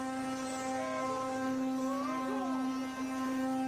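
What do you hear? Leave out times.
Wooden ox-cart axles singing: the wooden axles turning in the carts' wooden bearings give a steady, droning squeal of several overlapping tones, some fading in and out as the carts roll on.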